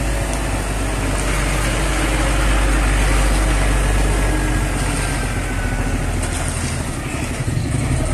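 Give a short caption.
Concrete mixer truck's diesel engine running close by as the truck pulls up, with a deep rumble.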